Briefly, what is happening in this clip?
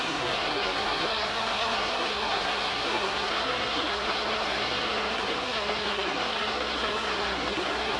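Diesel rail bus's engine idling as it stands at the platform: a steady, even running sound with a constant low hum.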